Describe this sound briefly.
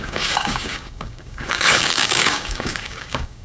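Fabric of a Targus nylon laptop bag rustling and scraping as it is handled, turned over and its pockets opened.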